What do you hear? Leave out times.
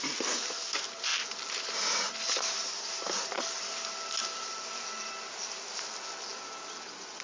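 Honeybees buzzing over an open hive, with sharp clicks and knocks of wooden frames and a metal hive tool as frames are set back and pried loose in the box.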